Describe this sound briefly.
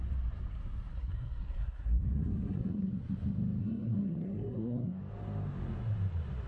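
Mercedes-Benz G-Class 5.0-litre V8 revving hard in repeated surges as the vehicle ploughs through deep mud, wheels spinning and flinging mud.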